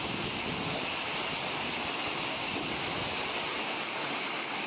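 Heavy rain and hailstones pelting a car roof and a paved courtyard: a dense, steady hiss that holds level throughout.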